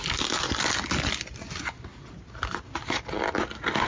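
Crinkling and crackling of a thin plastic blind-box bag being handled. It comes in two spells with a short quiet gap in the middle, and the sharpest crackles come near the end.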